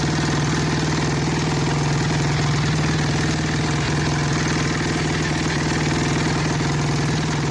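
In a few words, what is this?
ATV engine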